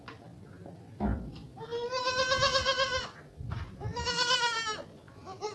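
Young goat kid bleating three times: high, wavering calls, the first the longest and the last cut short, a kid calling for its missing mother. A short knock comes just before the first call.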